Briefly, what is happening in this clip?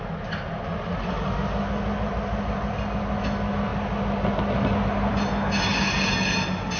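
Diesel freight locomotive running as it pulls a train of freight cars slowly past, its engine growing louder as it nears.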